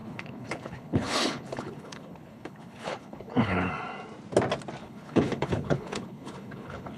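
Scattered knocks, thumps and rustling of someone moving about and handling things in a cramped attic, with a short sound that falls in pitch near the middle.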